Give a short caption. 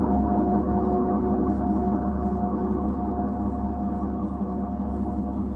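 Gong ringing with a dense wash of sustained, shimmering overtones.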